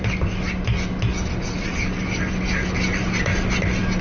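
A spoon stirring and scraping thick pumpkin batter in a glass bowl, with a few sharp taps of the spoon against the bowl. A steady low hum runs underneath.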